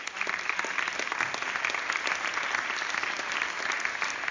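Audience applauding, many hands clapping at once, starting suddenly and keeping up steadily.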